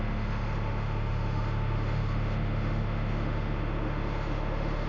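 An engine idling with a steady, even low hum.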